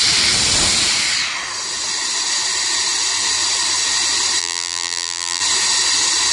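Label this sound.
compressed air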